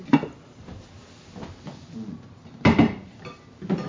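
Spoon and ceramic crockery clinking and knocking a few separate times, the loudest a quick double knock about three seconds in.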